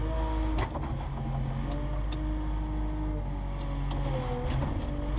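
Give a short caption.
Zeppelin ZL 6B wheel loader's diesel engine heard from inside the cab, working the hydraulics as the grab bucket tips manure.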